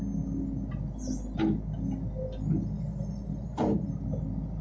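CASE 770 backhoe loader's diesel engine running steadily while its backhoe digs into soil, with sharp metal clanks from the bucket and arm about one and a half seconds in and, louder, near four seconds in.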